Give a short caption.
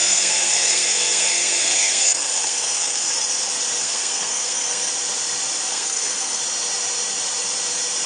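Electric circular saw on a homemade sliding saw table running and cutting through an HDF board lengthwise, a steady high whine, together with a shop vacuum pulling dust from the blade guard.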